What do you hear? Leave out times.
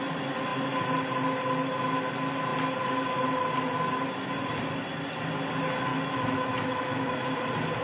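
Electric butcher's meat grinder running steadily under load, mincing rib meat fed in with a wooden pusher: a constant motor hum at one steady pitch.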